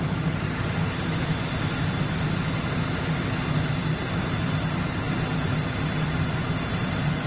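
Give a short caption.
A heavy engine idling steadily: a low, constant drone with a few faint steady tones above it.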